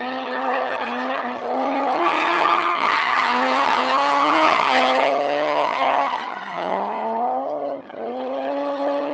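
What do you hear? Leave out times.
BMW E36's M52B28 2.8-litre straight-six revving hard, its pitch rising and falling over and over as the car drifts, with tyres squealing and skidding on the tarmac.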